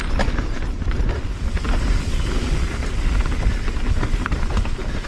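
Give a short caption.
Mountain bike rolling fast down a dirt singletrack: steady tyre and trail rumble with wind on the microphone, and scattered clicks and rattles from the bike over roots and rocks.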